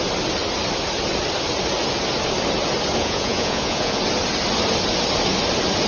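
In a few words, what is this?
rain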